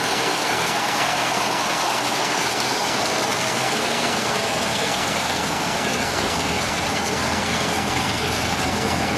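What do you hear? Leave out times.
Tractor engine running steadily under load as it drives a front-mounted reaper through standing wheat.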